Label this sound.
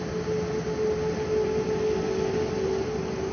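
ocean waves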